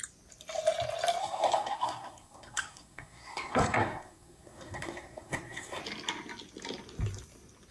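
Drink sipped through a plastic straw from a glass jar: a slurp that rises in pitch. The glass jar is then set down on a wooden board with a clink about three and a half seconds in, followed by faint chewing.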